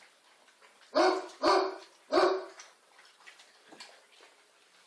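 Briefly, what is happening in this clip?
Great Dane puppies barking.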